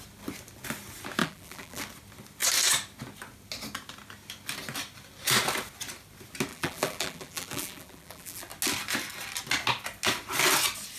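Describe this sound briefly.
Camera box and its packaging being handled and unpacked: cardboard and plastic wrapping rustling and crinkling in irregular spells.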